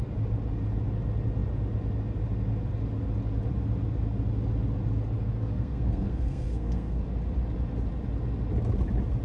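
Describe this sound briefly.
Road noise and engine hum of a moving car heard inside the cabin: a steady low rumble from tyres and engine.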